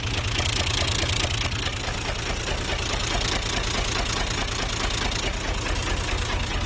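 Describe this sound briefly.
UTB 445 tractor's diesel engine running steadily, with a fast, even beat.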